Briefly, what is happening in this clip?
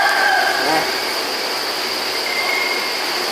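Insects droning steadily in one high-pitched band.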